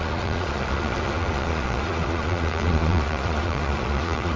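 Ford TW-20 tractor's six-cylinder diesel engine running steadily while pulling a New Holland 644 round baler as it picks up hay. The sound swells briefly about two and a half seconds in and again near the end.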